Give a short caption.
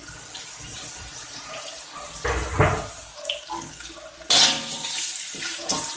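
Food sizzling in oil in a steel wok while a metal spatula stirs and scrapes it.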